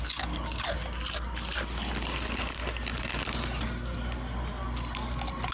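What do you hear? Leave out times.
A dog crunching and chewing tortilla chips.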